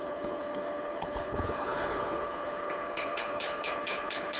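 Gasless (flux-core) MIG welder running with a steady hum, a single click about a second in, then from about three seconds a run of short crackling arc bursts, about four a second, as screws are tack-welded.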